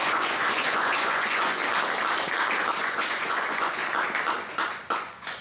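Audience applauding, a dense patter of many hands that thins to a few last claps near the end and stops.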